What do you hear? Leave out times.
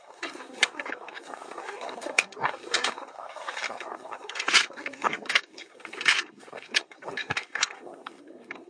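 Irregular clicks, knocks and scrapes over a steady rustling, typical of things being handled and moved about.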